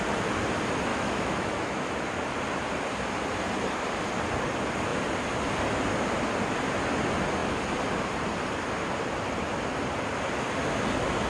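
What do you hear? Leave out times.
Waves breaking on a freshwater lake beach.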